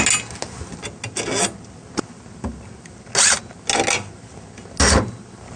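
Cordless drill with a Phillips bit driving screws back into a pet door's frame in short rasping bursts, about five of them, the loudest near the end.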